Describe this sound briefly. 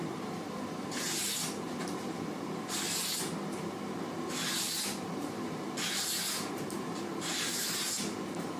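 A freshly sharpened bushcraft knife slicing through a sheet of paper again and again, a paper-cutting test of the edge.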